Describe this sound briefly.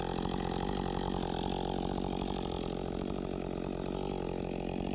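Freshly rebuilt two-stroke chainsaw held at full throttle, cutting steadily into the trunk of a Douglas fir; a new rebuild being broken in. The engine note stays even, with no drop in revs or stop.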